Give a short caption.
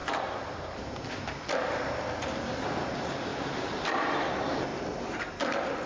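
Skateboard wheels rolling on a concrete floor, broken by several sharp wooden clacks as the board is popped and lands during trick attempts.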